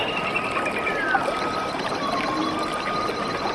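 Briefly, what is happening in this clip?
Water from a small waterfall running steadily.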